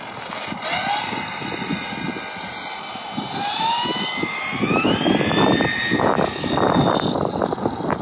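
The TP 4070 brushless motor of an Arrma Limitless V2 RC speed car on 6S LiPo whines as the car accelerates away under throttle. The pitch rises steadily for a few seconds, then holds high. From about halfway through, gusty wind noise buffets the microphone and is the loudest sound.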